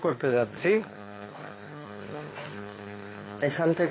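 Steady electrical mains hum, a low buzz with a ladder of even overtones, running under a man's speech in the first second and again near the end.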